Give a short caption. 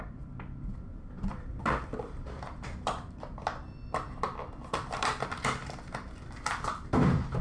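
Cardboard trading-card boxes and cards being handled: scattered light knocks and clicks.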